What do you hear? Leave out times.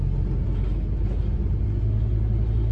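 Scania N230UD OmniCity bus's five-cylinder diesel engine, heard from inside the bus.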